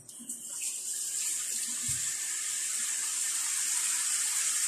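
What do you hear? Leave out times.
Pork liempo sizzling in hot oil in a large steel pot.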